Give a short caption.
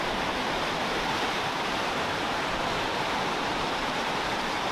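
Ocean surf: waves breaking offshore and washing up a sandy beach, a steady wash of noise that gently swells and eases. A few brief low bumps of wind hit the microphone.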